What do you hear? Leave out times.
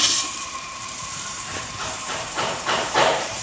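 Zucchini slices sizzling on a hot ribbed grill pan, with a few short scrapes against the pan as the slices are lifted off.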